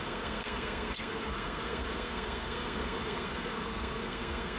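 Many honeybees in flight buzzing steadily, with two sharp clicks close together about a second in.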